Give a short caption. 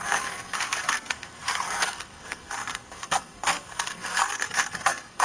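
A small cardboard box being handled and rummaged through by hand while the fire is being lit on a miniature steam locomotive.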